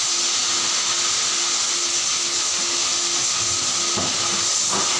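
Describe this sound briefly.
Pet grooming blow dryer running with a steady, even hiss of rushing air.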